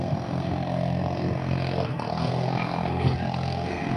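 Small boat engine running steadily at speed on a motorised outrigger fishing boat, on a test run of its repaired propeller. Faint voices or calls are heard over it.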